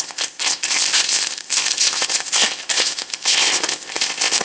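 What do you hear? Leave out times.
Foil Yu-Gi-Oh! booster pack wrapper being torn open and crinkled in the hands.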